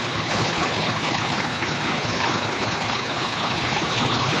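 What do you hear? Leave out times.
Steady mechanical roar of a bus idling in a depot garage, with a faint high whine running under it.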